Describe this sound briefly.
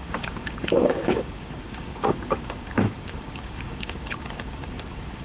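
Charred roasted eel being pulled apart by hand.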